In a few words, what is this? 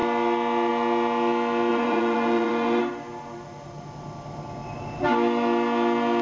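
foghorn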